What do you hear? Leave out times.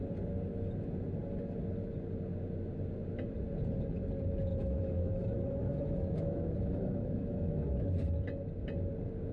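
Diesel engine and hydraulics of a knuckleboom log loader running steadily under load, heard from the operator's cab, with a steady whine over the rumble. Short knocks come here and there as the grapple handles the logs.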